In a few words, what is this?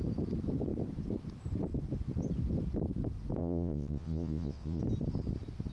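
wind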